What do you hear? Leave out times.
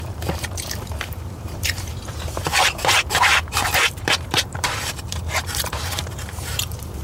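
Close-miked chewing and mouth noises of someone eating palabok noodles, over a low steady hum.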